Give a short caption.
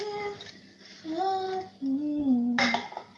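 A woman singing a slow tune in long held notes.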